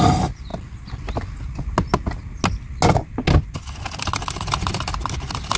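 Ratchet wrench and socket loosening a 10 mm bolt: a run of uneven metal clicks, with a few louder knocks in the middle and finer, quicker clicks near the end.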